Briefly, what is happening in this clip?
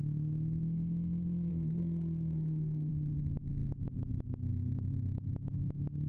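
Motorcycle engine running under way, heard from a camera mounted on the bike.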